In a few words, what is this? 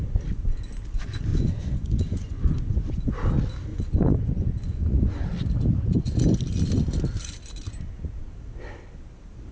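climbing gear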